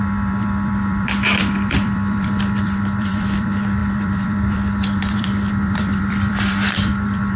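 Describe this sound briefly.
Paper and cardboard packaging handled: a few scattered taps and rustles.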